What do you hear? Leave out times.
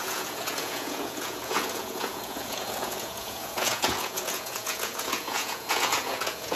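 Upright vacuum cleaner running steadily on a rug.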